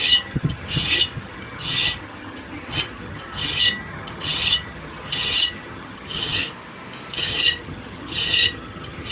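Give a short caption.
A 7-inch triangular hand file rasps across the teeth of a Silky Sugoi pruning-saw blade held in a bench vise, sharpening the teeth.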